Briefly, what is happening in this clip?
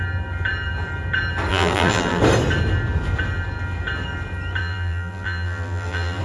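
Diesel passenger train running by with a steady low rumble.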